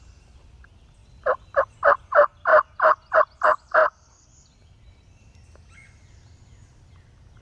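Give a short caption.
Wild turkey calling.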